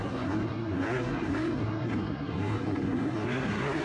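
Max-D monster truck's supercharged V8 engine revving up and down repeatedly, then holding steady revs near the end.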